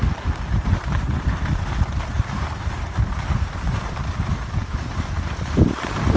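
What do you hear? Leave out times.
Wind rumbling and buffeting on the microphone of a camera carried by a skier going downhill, over a steady hiss of skis sliding on packed snow.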